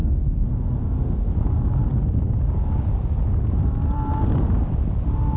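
Wind buffeting an outside-mounted microphone, a loud low rumble, over a 2015 Porsche Cayman S's flat-six engine pulling at speed. Short tyre squeals come about three and a half seconds in and again near the end.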